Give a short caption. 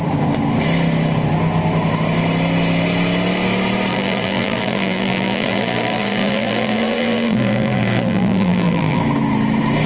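Chevrolet 305 small-block V8 of a bomber-class stock car heard from inside the cockpit at racing speed.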